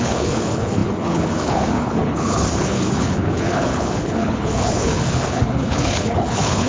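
Paint roller rolling over a rough exterior wall, a hiss with each stroke, about one a second.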